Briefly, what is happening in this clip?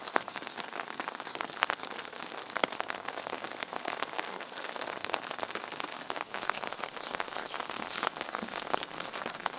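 Steady rain falling, with many sharp, close drop impacts ticking through it.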